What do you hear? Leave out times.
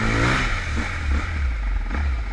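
Off-road motorcycle engine heard from the rider's own bike, running along a trail.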